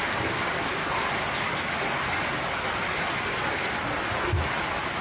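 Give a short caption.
Steady rushing and splashing of water circulating in indoor koi holding tanks.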